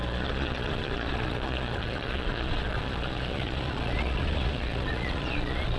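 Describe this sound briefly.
Radio-controlled model speedboat's motor running as it crosses the water: a low drone that grows stronger and weaker, over a steady outdoor hiss.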